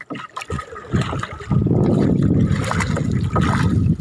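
Strong wind buffeting the microphone over water splashing and lapping against a small outrigger boat, with a few knocks in the first second or so. The wind noise gets much louder a little under two seconds in.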